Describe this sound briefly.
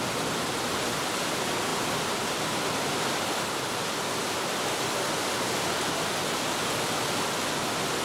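Torrential storm rain pouring down steadily onto an asphalt road: a loud, even, unbroken hiss of falling water.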